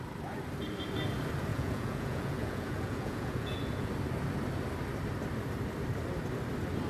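Steady road traffic noise from motorcycles, auto rickshaws and cars passing through a city junction. Two brief high beeps stand out, one about half a second in and one about three and a half seconds in.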